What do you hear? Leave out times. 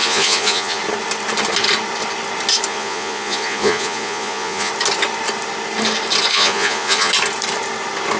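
Scattered small clicks and rattles of metal and plastic parts being handled as a fuel pump and sending unit assembly is fitted into the top of a steel fuel tank, over a faint steady hum.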